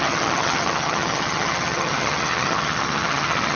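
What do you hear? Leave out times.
Small single-cylinder scooter engine idling steadily at the exhaust outlet with an even, rapid pulsing.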